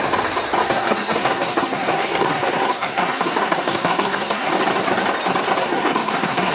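Mine train roller coaster cars rattling along the track with a fast, continuous mechanical clatter.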